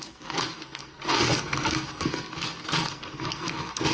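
Ice cubes clinking and grinding against each other and the stainless steel bucket as a champagne bottle is pushed down into the ice, with a louder burst of crunching about a second in.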